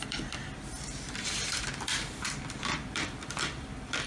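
Mini stainless steel tongs with silicone grips being set down and shuffled together on a wooden tabletop: a string of light, irregular clicks and taps.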